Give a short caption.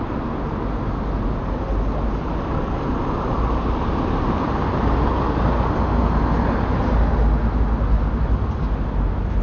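Road traffic passing along a town-centre street.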